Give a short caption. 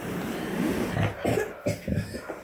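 Zipper on a padded cello case cover being worked in short tugs, with scrapes, clicks and fabric rustling as the cover is handled.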